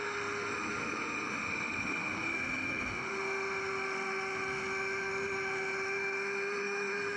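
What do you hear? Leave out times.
Brushless motor of a radio-controlled zipwire camera buggy whining at a steady pitch as it drives the buggy up the wire, heard close up from the camera on board.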